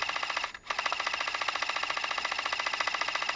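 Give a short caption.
Airsoft rifle firing on full auto close by.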